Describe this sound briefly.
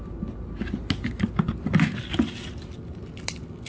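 Irregular rustling, crinkling and light knocks of dust, lint and dried chickpeas being handled and dropped onto a carpet, with no vacuum cleaner running.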